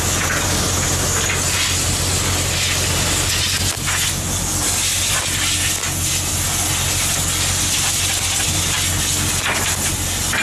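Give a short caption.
Steady low machinery hum under an even rushing hiss, typical of a ship's running engines and ventilation, with a few faint clinks of hand tools on metal.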